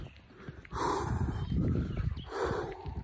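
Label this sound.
breathing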